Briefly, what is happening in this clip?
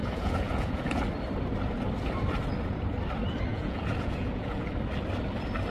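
Steady rushing water noise of a swimming pool as a swimmer sets off doing breaststroke.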